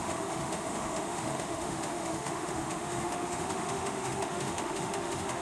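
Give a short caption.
CL-NP-7000K-2 V-folding napkin paper making machine running at speed, with a steady, fast mechanical clatter.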